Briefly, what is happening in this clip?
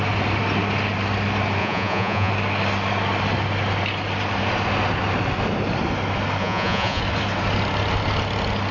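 International 5088 tractor's diesel engine running steadily under load, together with the whir of the PTO-driven New Holland FP230 forage harvester chopping soybean straw and blowing it into the wagon.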